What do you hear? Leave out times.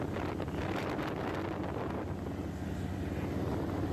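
Single-engine light airplane's propeller engine droning steadily in cruise, heard from inside the cockpit, with wind noise over the airframe.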